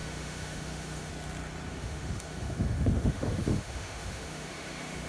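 Small engine running steadily, with a few loud, low rumbling bumps between about two and three and a half seconds in.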